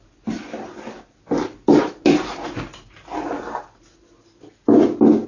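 Wooden spoon beating thick cornmeal cake batter in a metal mixing bowl. The strokes are irregular, with two short pauses, then settle about four and a half seconds in into a quick, even beat of about three strokes a second.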